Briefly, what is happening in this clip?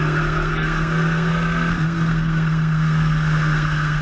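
Spec Racer Ford race car engine running hard, heard from the cockpit over a steady rushing noise.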